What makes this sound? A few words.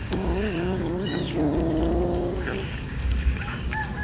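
cat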